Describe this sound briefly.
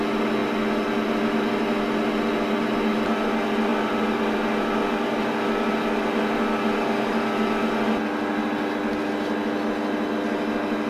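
Optimum D180x300 mini metal lathe running with its spindle turning, giving a steady motor and gear whine.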